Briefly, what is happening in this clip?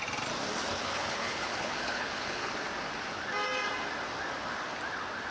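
Emergency vehicle sirens and horns over road traffic.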